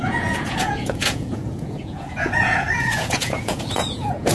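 A bird calling twice, once about half a second in and again about two and a half seconds in, with scattered sharp clicks and knocks. The loudest knock comes about four seconds in.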